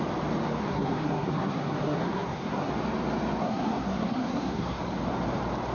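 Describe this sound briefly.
Traffic in heavy rain: a steady hiss of rain and tyres on the wet road.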